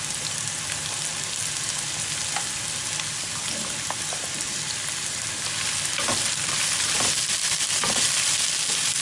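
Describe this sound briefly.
Sliced onions and vegetables frying in olive oil in a nonstick pan: a steady sizzle, with occasional sharp clicks as diced aubergine is tipped in from a metal tray and the vegetables are stirred with a wooden spoon.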